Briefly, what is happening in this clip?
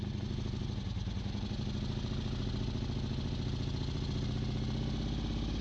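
Honda VF1000 V4 motorcycle engine running under light throttle as the home-built buggy drives along.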